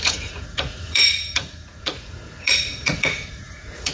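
Dividing head being worked by hand: a string of sharp metallic clicks and clinks from the index crank, its plunger pin and the sector arms against the perforated index plate. Two of the clicks, about a second and a half apart, are louder and ring briefly.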